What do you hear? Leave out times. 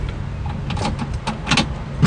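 Keys jangle and click at the ignition.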